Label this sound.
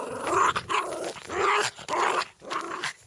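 dog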